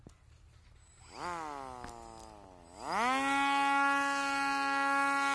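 1000 kV brushless motor with an 8-inch propeller on a hand-held cardboard RC plane. About a second in it spins up with a rising whine and slowly eases off, then a little past halfway it is throttled up sharply and held at a loud, steady whine, winding down at the very end.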